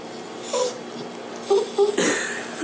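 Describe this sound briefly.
Small dog making a few short, whiny, wavering moans, a weird noise.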